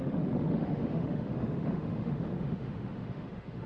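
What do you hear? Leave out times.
Thunder and rain from a 1940s film soundtrack. Four sudden thunderclaps.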